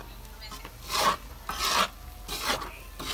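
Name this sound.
stirring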